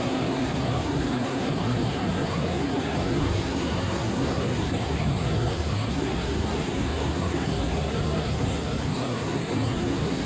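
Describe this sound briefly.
Ring spinning frames running in a woolen mill: a steady, even machine noise from rows of turning spindles and bobbins twisting strands of unspun wool into single-ply yarn.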